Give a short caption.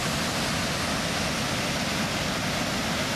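Jiktang Falls, a wide, low curtain waterfall, pouring over its rock ledge: a steady, loud rush of falling water.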